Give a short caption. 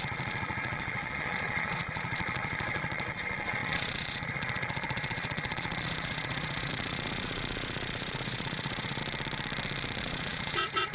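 Royal Enfield Classic Electra's single-cylinder engine running steadily under way, with wind and road noise.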